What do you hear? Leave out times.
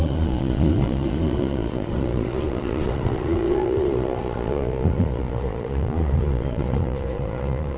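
Keio 8000 series train running, heard from inside the car: the Hitachi GTO-thyristor VVVF inverter and traction motors whine in several tones that rise slowly in pitch as the train gathers speed, over a steady rumble of wheels on rail.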